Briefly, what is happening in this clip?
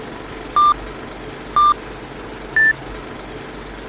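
Film-leader countdown beeps.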